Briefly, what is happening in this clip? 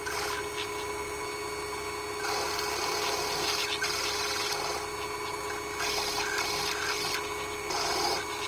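A few light clicks and knocks of handling.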